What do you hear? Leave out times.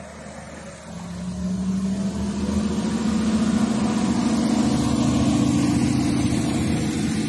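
Hellenic Train MAN diesel multiple unit passing close by: its diesel engine drones over the rumble of wheels on rail.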